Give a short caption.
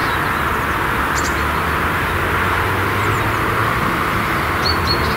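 Steady hum of distant traffic, with a small bird chirping in short runs of two to four quick notes several times.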